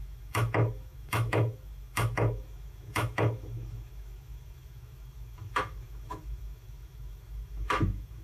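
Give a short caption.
Keys of a 4x4 membrane keypad being pressed, each press a short double click.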